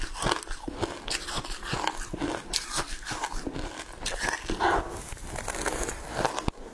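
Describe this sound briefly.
Close-miked crunching and chewing of crushed, coloured ice: a dense, continuous stream of crisp crunches as mouthful after mouthful is bitten and chewed.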